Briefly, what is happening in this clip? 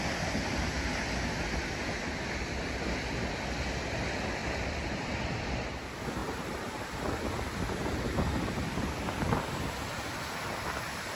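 Rushing water throughout.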